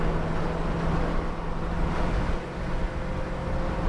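Holden HK's engine and exhaust droning steadily while the car is driven, heard from inside the cabin along with road and wind noise.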